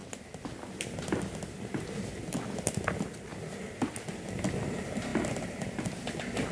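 Footsteps and a hospital bed being wheeled along: faint, irregular taps and clicks over a low rolling rumble.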